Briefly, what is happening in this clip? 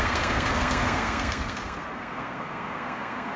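Sapporo Namboku Line rubber-tyred subway train running.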